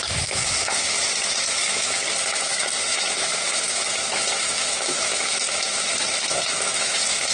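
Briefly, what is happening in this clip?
Mushrooms and asparagus frying in a pot on a gas stove: a steady sizzle with scattered crackles and pops.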